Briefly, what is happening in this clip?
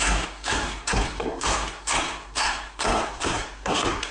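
Chef's knife chopping spring onions on a wooden cutting board.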